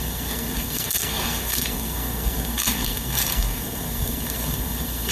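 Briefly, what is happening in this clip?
Scattered light clicks and scrapes of a metal screwdriver working at a plastic printer toner cartridge.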